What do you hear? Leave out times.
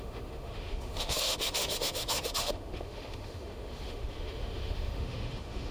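Rubbing handling noise from a spinning rod and reel over a steady low rumble.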